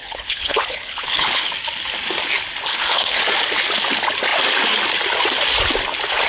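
Shallow water splashing and sloshing irregularly as a person wades through it among floating water hyacinth.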